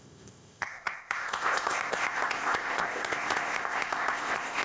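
Audience applauding: a few separate claps about a second in, quickly building into steady, dense applause.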